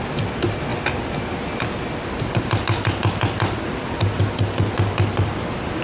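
Quick runs of light, sharp taps from a hand tool against the wooden fence boards: a few scattered clicks, then two fast bursts of about seven taps a second near the middle.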